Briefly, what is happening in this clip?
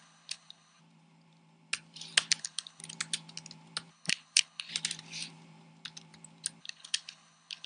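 Computer keyboard keystrokes typing in quick irregular bursts with short pauses between, over a steady low hum.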